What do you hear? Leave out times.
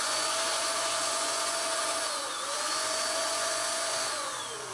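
Handheld electric HVLP paint sprayer spraying paint: after a few light clicks.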